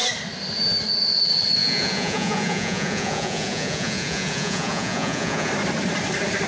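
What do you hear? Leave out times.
Eight-car ER9M electric multiple unit passing close at speed.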